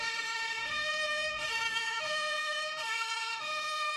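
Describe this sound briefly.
German fire-engine two-tone sirens (Martinshorn) sounding together, with their alternating high and low notes.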